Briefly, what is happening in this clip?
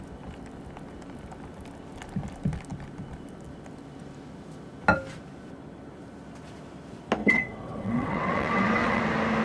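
A silicone whisk mixing avocado purée into cream cheese batter in a glass bowl, with quiet scraping and light clicks.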